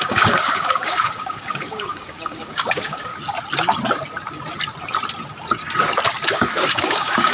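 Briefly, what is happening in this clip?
Water trickling and splashing in and around a small wooden outrigger canoe, with scattered small knocks.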